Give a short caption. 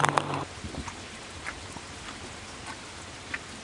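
Steady rain falling, with scattered drops tapping sharply.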